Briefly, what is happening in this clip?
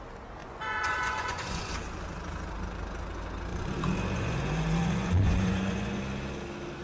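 A motor vehicle's engine running.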